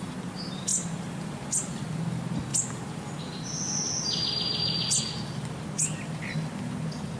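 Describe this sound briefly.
Birds chirping: short high chirps.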